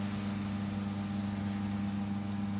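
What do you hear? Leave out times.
Combine harvester running steadily while cutting barley: a loud, even engine and threshing hum.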